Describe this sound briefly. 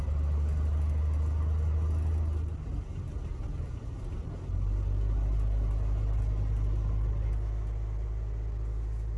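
Double-decker bus engine pulling the moving bus, heard from inside on board.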